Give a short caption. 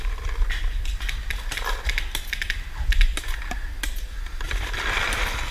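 Paintball markers popping in scattered shots.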